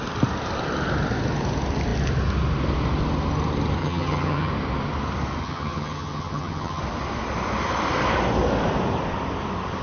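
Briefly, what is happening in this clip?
Motorcycle engine running as it is ridden along a road, its note rising and falling with speed.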